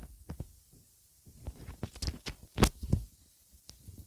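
Marker pen writing on paper: a series of short taps and scratchy strokes, bunched between about one and a half and three seconds in.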